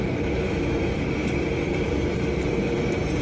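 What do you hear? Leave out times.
Steady roar of commercial kitchen equipment running, with a few faint light clinks as the iron griddle plate is wiped with oil.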